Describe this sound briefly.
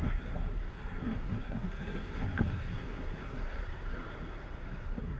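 Wind buffeting the microphone of a camera mounted on a racing sailboat under way, with water rushing along the hull. The rumble is broken by irregular thumps and knocks.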